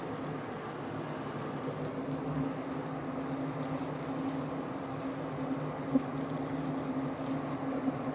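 Steady hum of a kitchen extractor fan, with an even low tone, and a single light click about five and a half seconds in.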